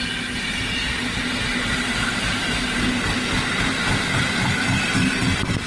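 PKP Intercity passenger coaches rolling past: a steady rumble with high ringing tones from the wheels. In the second half the wheels clatter over rail joints in a run of sharp knocks, loudest as the last coach's bogies pass. The sound cuts off suddenly near the end.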